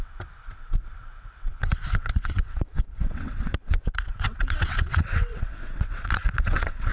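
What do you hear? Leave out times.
Wind rumbling on the camera's microphone.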